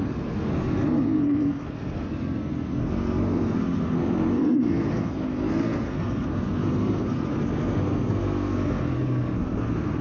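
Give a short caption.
Dirt bike engine running under throttle as it is ridden along a sandy trail.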